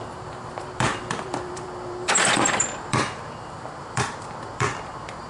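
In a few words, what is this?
rain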